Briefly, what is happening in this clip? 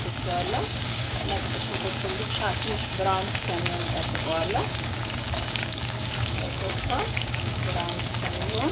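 Chopped food sizzling as it fries in a nonstick frying pan while it is stirred with a silicone spatula.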